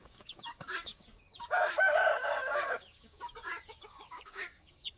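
Guinea fowl calling nonstop in short, harsh notes repeated every fraction of a second. A rooster crows once about one and a half seconds in, the loudest sound.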